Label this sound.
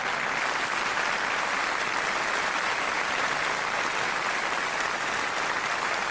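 audience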